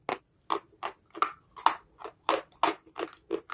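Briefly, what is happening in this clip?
Close-up crunching and chewing of dry white chalky clay.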